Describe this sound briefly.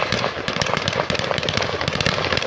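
Weco Power Tec PRO 300.1, an automatic firework of combined batteries, firing without a break: a dense string of launches and aerial bursts.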